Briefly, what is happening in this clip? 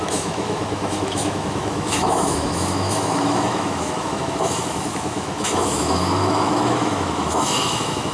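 Diesel engine of a crawler-mounted cable yarder working.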